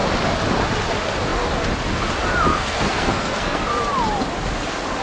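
Surf washing onto a sandy beach in a steady rush, with wind buffeting the microphone and faint voices of people around.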